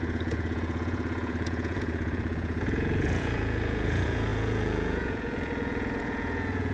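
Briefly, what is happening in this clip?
Yamaha Kodiak 400 quad's single-cylinder four-stroke engine running as it rides.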